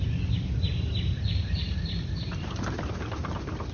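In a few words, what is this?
horse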